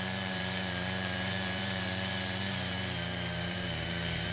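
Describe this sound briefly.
Small petrol engines of two mini foldable rotary cultivators, a 78.5 cc CY80 with ten tilling blades and a CY50 with six, running steadily under load as their blades loosen untilled soil. The engine pitch sags briefly a few times.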